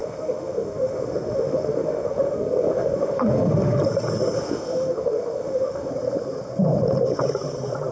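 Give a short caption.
Underwater scuba-diving sound.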